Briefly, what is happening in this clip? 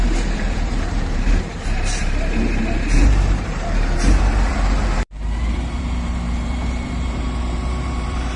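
Diesel engine of an XCMG LW300KV wheel loader running and revving up and down as it works, with a heavy truck's engine alongside.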